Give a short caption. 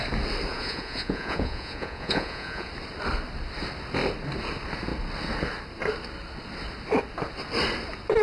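Baby squealing and giggling while being tickled.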